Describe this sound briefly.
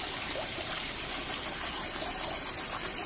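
Shallow forest stream trickling over rocks, a steady water sound with a small cascade spilling into a pool.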